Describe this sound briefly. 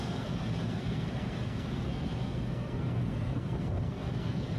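Panama Canal electric towing locomotives ('mules') running on their rails alongside the ship: a steady low machine hum, with a thin high whine that comes and goes.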